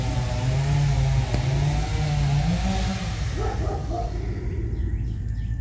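An engine running, its pitch wavering and rising briefly about two and a half seconds in, then dying away about three and a half seconds in, over a steady hiss that fades near the end.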